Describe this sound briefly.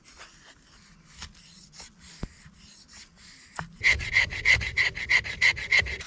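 Wood being worked by hand.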